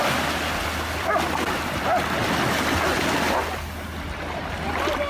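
Gentle sea surf washing at the shore, a steady hiss. A few short faint calls come about one and two seconds in, and a brief held tone comes near the end.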